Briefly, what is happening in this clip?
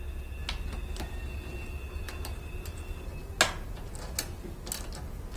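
Light clicks and small metallic taps as hands fit a foam air filter and its clamp onto a moped's carburetor.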